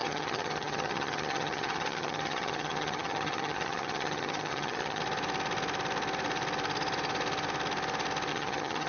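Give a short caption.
Steady mechanical whirr with a constant hum: the running sound of a film projector. It does not change at all between the title card and the footage.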